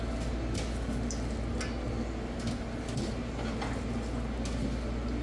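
Light clicks and taps of kitchen handling as sliced onion goes into a stainless steel bowl with a fork resting in it, over a steady low hum. A slightly louder soft knock comes about three seconds in.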